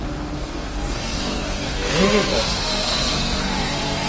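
Liquid streaming and splashing off a wire-mesh motorcycle air filter back into a drum as it is lifted out of a rust-removing bath, a steady hiss that builds up from about a second in.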